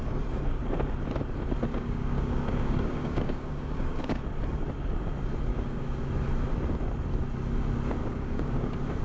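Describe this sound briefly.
Bajaj Dominar 400's single-cylinder engine running steadily while the motorcycle is ridden, with wind rushing over the microphone.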